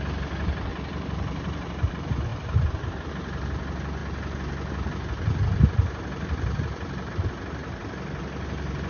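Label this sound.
engine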